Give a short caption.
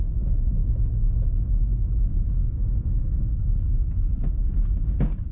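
Vehicle driving on a snow-covered road, heard from inside the cab.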